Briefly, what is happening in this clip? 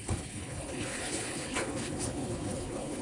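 Clanks and knocks from the handles of a cast-iron marquesita press over a steady hiss of the burner.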